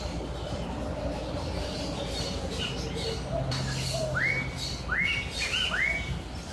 TropicalBirds-ElSalvador-EarlyMorning
Recorded early morning (5am) with iphone 11. Massaged a bit with Audition to clean up background ambient noise from street.